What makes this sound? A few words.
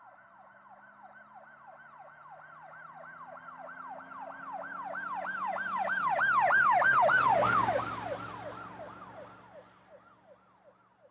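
siren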